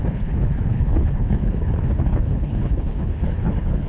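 Wind buffeting a bike-mounted camera's microphone as a road bike rides at about 39 km/h, a steady low rushing rumble.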